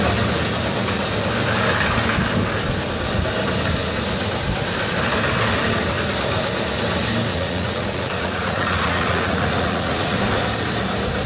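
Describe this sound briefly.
Engine-driven drum concrete mixer running steadily.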